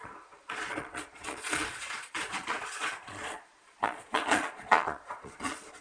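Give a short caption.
Packing tape on a cardboard carton being cut with a blade and torn, in irregular scraping, ripping strokes.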